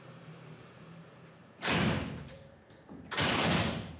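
Heavy steel bunker door being shut: two loud bangs, about two seconds and three and a half seconds in, each ringing away in the hard corridor.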